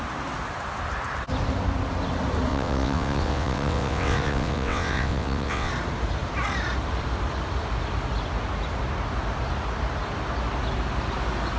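A crow cawing four times in quick succession, over a steady low background rumble.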